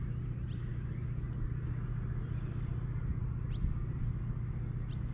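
A steady low engine rumble, with a few short, faint high chirps over it.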